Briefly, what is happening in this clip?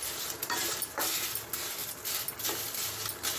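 Wooden spatula stirring and scraping dry-roasting whole spices, dried red chillies and coriander seeds, around a nonstick kadai in quick, repeated strokes, the seeds rattling against the pan.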